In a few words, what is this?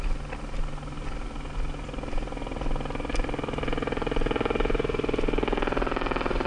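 engine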